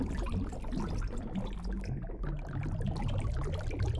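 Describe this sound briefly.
Continuous rushing, water-like noise with a low rumble beneath it.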